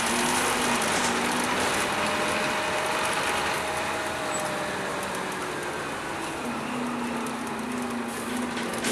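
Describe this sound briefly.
Scania N230UD double-decker bus's diesel engine heard from inside the passenger saloon while under way.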